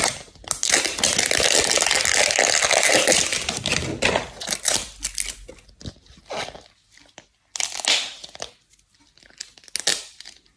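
The plastic wrapper is being ripped off a toy surprise capsule ball: a long, dense crackling tear lasting a few seconds, then a few short crinkles as the last bits come away.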